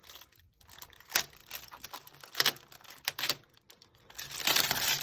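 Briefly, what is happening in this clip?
Clear plastic packaging crinkling as it is handled and cut open with scissors.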